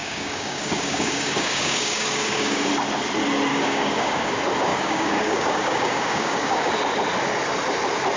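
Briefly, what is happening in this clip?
Electric multiple unit passing close along the platform. The wheels click over the rail joints as it comes in.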